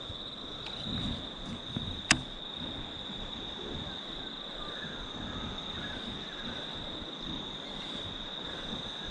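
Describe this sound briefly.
Steady, shrill insect chorus.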